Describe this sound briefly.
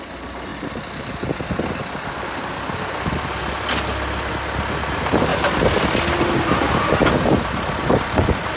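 Diesel engine of an old Volvo BM wheel loader running as it pushes and lifts snow with its front bucket, with several sharp knocks and clanks along the way.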